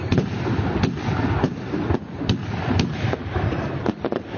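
Fireworks display: aerial shells bursting overhead in an irregular string of sharp bangs, several a second, over a continuous low rumble, with a quick cluster of cracks near the end.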